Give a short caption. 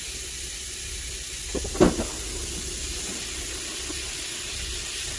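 Kitchen faucet running into a stainless steel sink, with a few knocks of things being handled in the sink.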